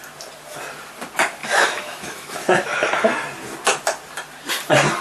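Wooden spoon knocking against a person's head in the wooden spoon game: about five sharp, irregularly spaced wooden knocks, the last the loudest.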